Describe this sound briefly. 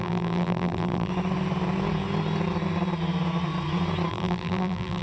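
Quadcopter drone's motors and propellers humming steadily, picked up by the camera mounted on the drone, with a thin high whine above the hum.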